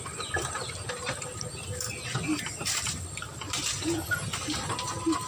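A bird gives a few short, soft, low calls in the background, with faint clicks and smacks of someone chewing food.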